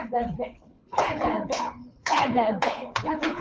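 Children's voices with hand clapping.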